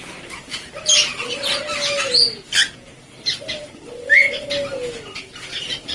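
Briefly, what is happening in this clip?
Budgerigars and cockatiels chattering in an aviary.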